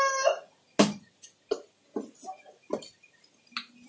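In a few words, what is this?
rooster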